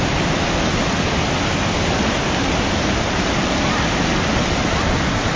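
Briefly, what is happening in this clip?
Mountain stream rushing over rocks and small cascades, a steady, unbroken rush of water.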